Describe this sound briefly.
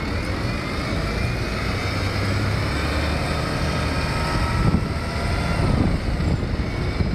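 Vicinity Classic transit bus pulling away and driving off, its engine running with a whine that rises and falls as it accelerates through the turn, over a low rumble.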